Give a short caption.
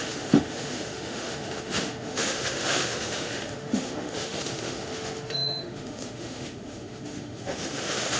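Plastic carrier bag rustling and crinkling with small clicks and knocks as things are handled and packed.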